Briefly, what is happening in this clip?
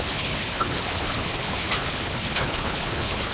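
Rain falling.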